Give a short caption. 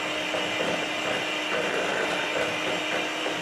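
Electric hand mixer running steadily, its beaters whipping mashed banana in a stainless steel bowl with a constant motor whine.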